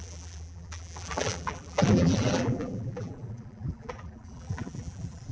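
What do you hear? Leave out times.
A plastic-wrapped silage bale set down by a hydraulic crane grapple into a steel roll-off container: a few metal knocks and scraping from the grapple.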